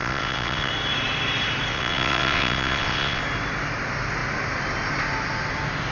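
Steady background noise with a low hum, and faint high tones drifting in and out.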